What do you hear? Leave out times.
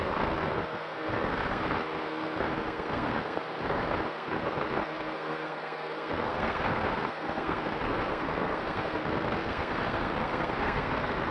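Onboard sound of a Multiplex Cularis electric motor glider in flight: a quieter rush of airflow.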